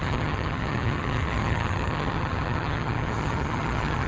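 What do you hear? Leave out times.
Road traffic on a busy city street.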